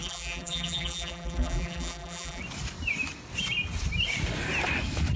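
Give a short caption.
Footsteps on grass outdoors.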